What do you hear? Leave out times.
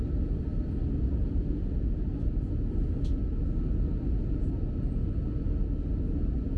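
Airliner cabin noise from a window seat beside the engine: a steady low rumble of jet engines and airflow during the approach descent.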